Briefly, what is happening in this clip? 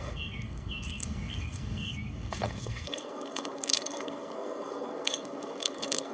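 Small bolts and a hard plastic mount being handled and fitted by hand, giving a few faint clicks and taps over a low background hum.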